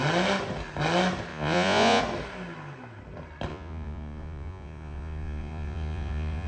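A 2022 BMW M340i's B58 turbocharged inline-six, freshly fitted with a stainless steel valved cat-back exhaust, revved in three quick throttle blips. A sharp click comes about three and a half seconds in, and the engine then idles steadily with a strong low drone.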